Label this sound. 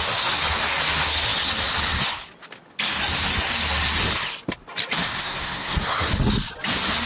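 band saw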